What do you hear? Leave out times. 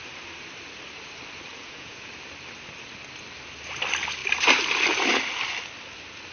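Steady sound of river water running, with a few scattered light clicks.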